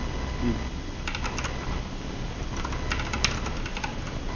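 Computer keyboard keystrokes in two quick bursts, about a second in and again around three seconds, as numbers are typed into a colour value field.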